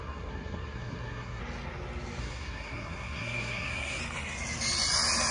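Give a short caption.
ZD Racing Thunder B-10E RC buggy running on a 3S battery: a faint electric-motor whine rises in pitch over a steady low rumble.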